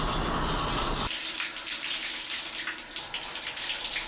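Brief scrubbing of a toothbrush, then, after an abrupt change about a second in, a handheld shower running and splashing as water is rinsed through long wet hair.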